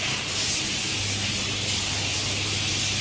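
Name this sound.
shower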